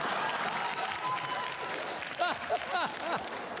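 Studio audience applauding steadily, with a man's voice coming in over the clapping about halfway through.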